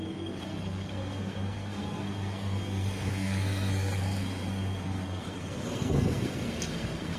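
Street traffic: a steady low engine hum from a nearby vehicle, with a car passing close by about six seconds in.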